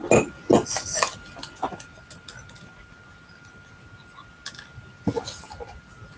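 Clicks and knocks of a computer keyboard and mouse being handled. There is a loud knock about half a second in, a quick cluster over the next second and a half, and a few more near the end, over a faint steady high tone.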